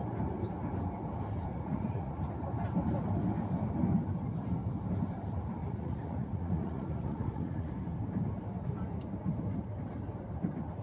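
Manila LRT Line 1 light-rail train running between stations, heard from inside the carriage: a loud, steady noise of the car in motion.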